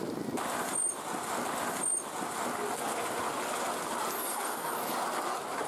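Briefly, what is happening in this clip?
Ashok Leyland bus running slowly past through a muddy, potholed dirt road, its diesel engine and mud-churning tyres making a steady rumble.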